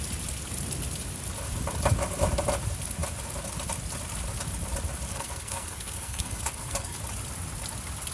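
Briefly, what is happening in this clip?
Heavy thunderstorm rain pouring down steadily.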